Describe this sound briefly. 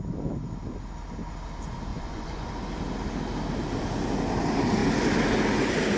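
M62 'Gagar' diesel locomotive running light and passing close by.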